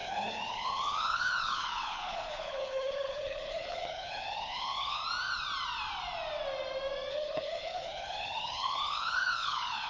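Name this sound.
fire alarm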